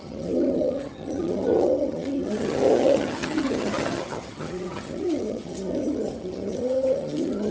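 Domestic pigeons cooing over and over, several birds overlapping, each coo rising and falling in pitch. A brief rustling noise comes about two and a half seconds in.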